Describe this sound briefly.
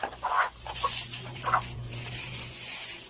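Domestic hens clucking in short, separate calls around the grain trough.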